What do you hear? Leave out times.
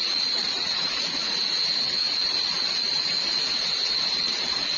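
Night insect chorus in tropical forest.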